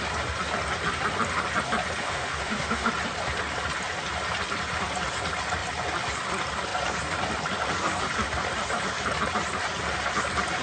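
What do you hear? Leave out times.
A flock of domestic ducks quacking now and then over a steady background hiss.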